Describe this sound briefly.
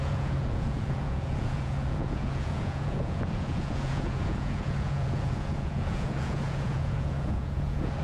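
Sea Ray bowrider's engine running steadily underway, with wind buffeting the microphone and water rushing past the hull.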